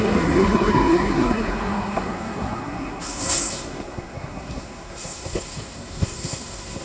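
WAP-5 electric locomotive and express coaches pulling away slowly: a steady whine from the locomotive with a running rumble, fading as it moves off, a short loud hiss about halfway, then the coaches rolling past with scattered wheel clicks over the rail joints.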